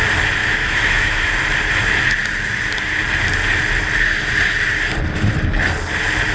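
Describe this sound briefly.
Steady rushing wind on the microphone and hissing wet-road noise from a vehicle travelling at speed in the rain.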